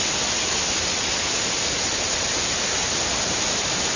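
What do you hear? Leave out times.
Steady rushing hiss of a small waterfall cascading down rocks.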